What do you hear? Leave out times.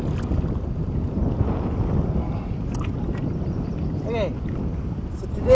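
Wind buffeting the microphone over water slapping against a small boat's hull, a steady low rumble, with a few short voice exclamations.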